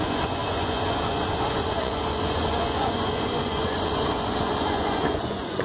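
FAUN Rotopress garbage truck running, a steady low rumble with a steady hum over it that stops shortly before the end.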